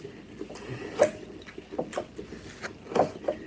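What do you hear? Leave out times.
A person chewing food close to the microphone, with irregular wet mouth clicks and lip smacks scattered throughout.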